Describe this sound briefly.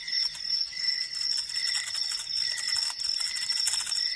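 Forest insects chirping steadily: a continuous chorus of rapid, evenly pulsed high chirps at two pitches.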